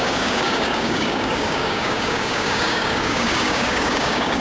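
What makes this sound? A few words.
freight train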